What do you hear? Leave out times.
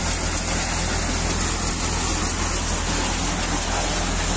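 Four-fan cutter, a thresher-type farm machine, running with its engine at a steady deep drone.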